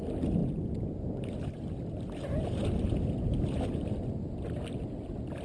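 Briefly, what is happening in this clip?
Water lapping and sloshing against a float tube, with wind rumbling on the camera's microphone.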